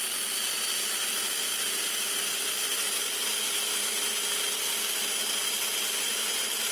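Electric blender running steadily, grinding soaked chana dal with water into a paste.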